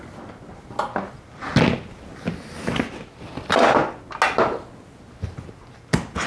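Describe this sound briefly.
Hard plastic clicks and clacks of a Kolpin semi-rigid ATV front bag being unlatched and opened.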